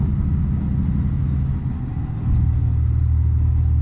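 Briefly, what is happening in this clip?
Diesel railcar's engine running steadily under way, heard from inside the car.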